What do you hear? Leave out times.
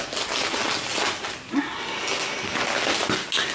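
Clear plastic sheet protectors in a ring binder crinkling and rustling as pages of stationery are turned and handled.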